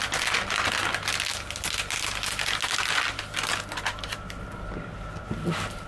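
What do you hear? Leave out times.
Diamond painting canvas and its plastic cover film crinkling and crackling as it is unrolled and smoothed flat by hand.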